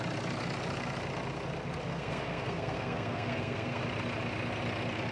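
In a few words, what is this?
diesel engine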